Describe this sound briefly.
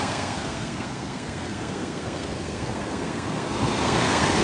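Ocean surf.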